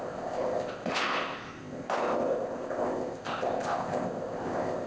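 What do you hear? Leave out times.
Skateboard wheels rolling over the concrete of a pool-style bowl, a continuous rushing noise that swells and fades as the skater carves the walls.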